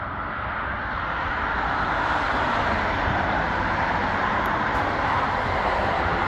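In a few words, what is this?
road traffic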